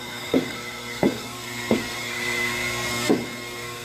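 Knocks on the steel side of a horizontal cement silo pod, five in all at uneven spacing, each with a hollow ringing echo that shows the pod is nearly empty. A steady mechanical hum runs underneath.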